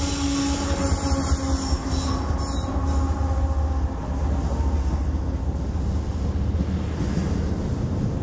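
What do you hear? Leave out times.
Diesel-hauled double-stack container freight train approaching and rolling past close by. It makes a steady low rumble of locomotive engines and steel wheels on rail.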